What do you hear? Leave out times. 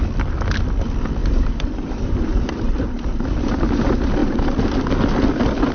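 Mountain bike riding over a stony singletrack: a steady rumble of tyres and wind on the microphone, with frequent sharp rattles and knocks as the bike rolls over rocks.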